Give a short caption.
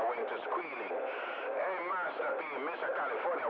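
A distant station's voice coming in over an AM radio receiver, band-limited and hard to make out.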